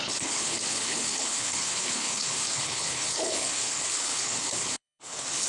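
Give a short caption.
Gram-flour-battered bondas deep-frying in hot oil: a steady sizzle with scattered small crackles and pops.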